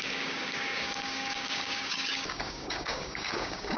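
Footsteps and rustling through wet grass: a steady faint hiss and hum with scattered light taps, changing abruptly about halfway in to denser, louder irregular steps and knocks, with one heavier thump near the end.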